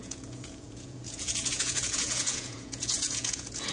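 Granulated sugar being shaken out of paper sugar packets into a cup of coffee: a gritty rustling pour that starts about a second in and lasts about two and a half seconds.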